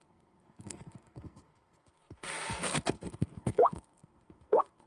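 A phone being handled, with knocks, clicks and a brief rustle. Then come three short, rising plop-like tones about a second apart, the loudest sounds here.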